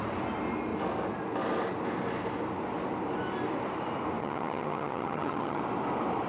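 MTR M-Train electric multiple unit running at speed on the Tsuen Wan Line, heard from inside the car: a steady rumble of wheels on rail and running gear, growing a little louder toward the end, with a few brief faint high-pitched squeals.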